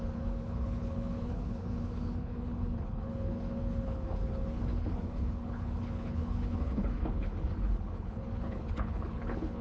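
Excavator's diesel engine and hydraulics running steadily under working load, heard from inside the cab: a low rumble with a steady whine over it and a few faint knocks.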